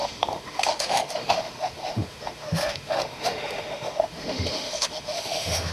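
A red fox and a cat eating meat close by, heard as quick, irregular wet chewing clicks and smacks.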